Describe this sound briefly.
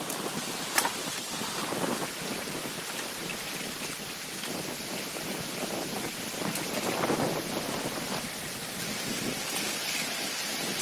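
Water splashing and pouring through a breach being opened in a beaver dam of sticks and mud. The flow swells a couple of times as the gap is worked open, with a few sharp clicks.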